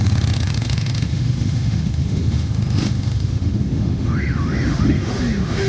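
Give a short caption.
A group of motorcycles running and pulling away one after another, a steady low engine rumble with engines revving up and down as they pass, and a few sharp cracks.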